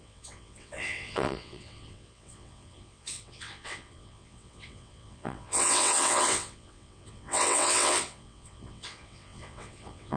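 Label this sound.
noodle slurping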